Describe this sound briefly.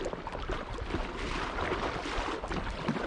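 Lake water lapping and splashing against a moving kayak's hull in small, irregular splashes. Wind buffets the microphone now and then as a low rumble.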